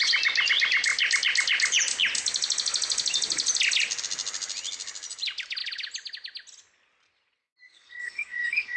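Birds chirping in fast runs of short high notes, several to a second. The chirping fades out about six and a half seconds in, and after a second of silence it starts again.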